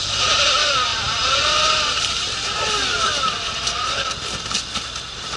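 Suzuki Jimny's small engine revving up and down under load as the 4x4 climbs out of a snowy rut, with a few light knocks near the end.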